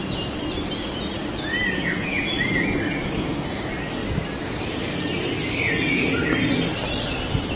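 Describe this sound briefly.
Songbirds singing in short, repeated warbling phrases from the tree canopy, among them a Eurasian golden oriole (wilga), the bird in view.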